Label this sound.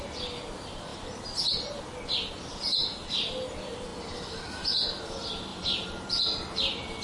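bird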